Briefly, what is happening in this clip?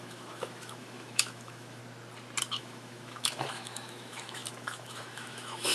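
Close-miked eating.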